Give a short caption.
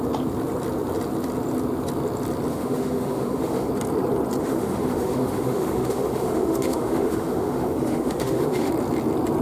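Cats crunching dry kibble at close range.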